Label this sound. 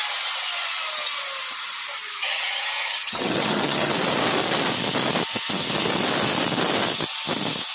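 angle grinder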